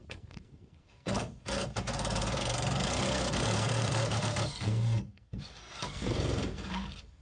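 Cordless impact driver running on a bolt at the top mount of an aluminium RV ladder: one long run of about four seconds, then a short second burst.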